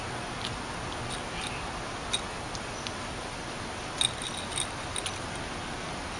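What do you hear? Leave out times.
Light metallic clicks and rattles, irregular and a few at a time, from a coiled wire spring toy on a carpeted base as a kitten bats and bites at it.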